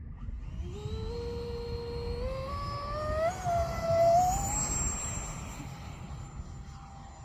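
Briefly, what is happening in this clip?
Electric ducted fan of a Freewing Zeus RC jet spooling up, a whine that rises in pitch in steps as the throttle is opened for the takeoff run.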